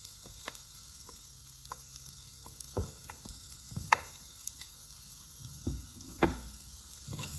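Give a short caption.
Chopped onion pieces dropping into melted butter in a nonstick pot as a wooden spoon scrapes them off a plate, with scattered sharp knocks of the spoon against plate and pot.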